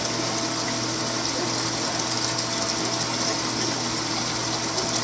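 Aquarium pump humming steadily, with a hiss of moving water; the hum comes up about a third of half a second in.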